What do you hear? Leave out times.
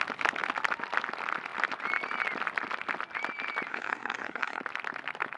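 Crowd applauding: dense, irregular clapping.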